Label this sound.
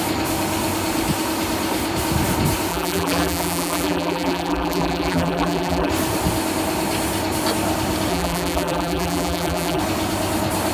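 motor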